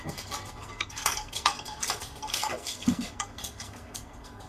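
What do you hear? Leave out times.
Dishes and cutlery clinking and clattering in irregular knocks and taps, over a faint steady hum.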